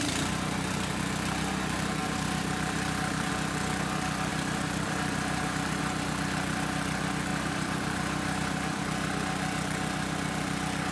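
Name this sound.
engine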